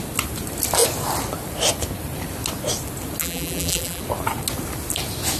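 Crab shells being cracked and picked apart during eating, with chewing: a string of short, sharp clicks and cracks at irregular intervals.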